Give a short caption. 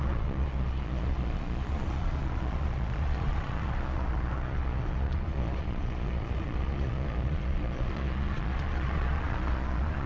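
Steady wind rush on the microphone with the rolling noise of a bicycle riding along a paved path, strongest in the lows.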